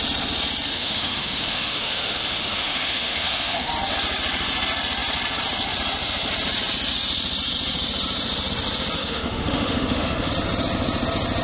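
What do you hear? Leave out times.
Homemade bench circular saw ripping a trembesi (rain tree) log lengthwise, the blade cutting steadily through the wood over the machine's running drone.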